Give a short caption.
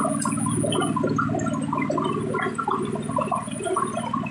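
Water gurgling and splashing in quick, irregular bursts, over a steady low hum.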